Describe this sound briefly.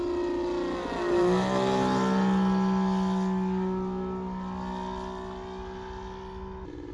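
Saito FG-33R3 three-cylinder radial engine on an RC model biplane, running steadily in flight.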